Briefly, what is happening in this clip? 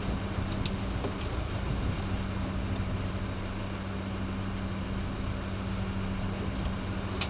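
Sport-fishing boat's engine running steadily at trolling speed: a low, even hum under the hiss of the wake and wind. A few light clicks.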